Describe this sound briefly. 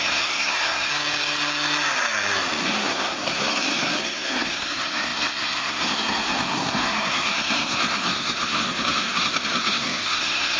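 Suzuki PV 50 cc two-stroke moped engine revving hard.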